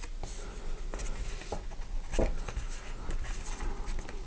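Fingers pressing and rubbing a Blu-ray disc onto the hub of a cardboard digipak: faint scratchy rubbing with small clicks, one a little louder about two and a half seconds in.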